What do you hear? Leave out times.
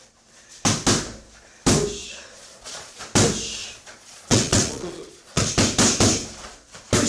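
Boxing-gloved punches and kicks landing on leather focus mitts.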